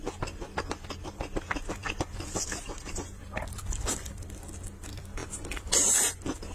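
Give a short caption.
Crispy fried chicken being bitten and chewed close to the mouth, the battered crust crunching and crackling, with several louder bites spread through.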